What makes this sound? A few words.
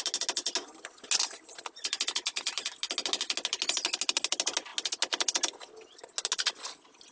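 wood chopping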